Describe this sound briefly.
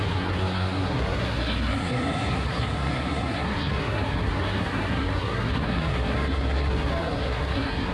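Outdoor ambience: a steady rush of road traffic.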